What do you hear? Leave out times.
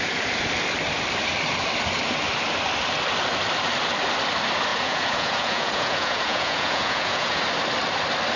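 Fast water rushing down a farm irrigation channel and pouring through the openings of a low concrete weir: a steady rushing and splashing.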